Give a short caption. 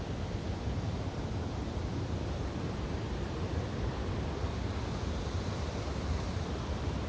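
Garden fountain's water jet splashing steadily into its basin, a continuous rushing of falling water.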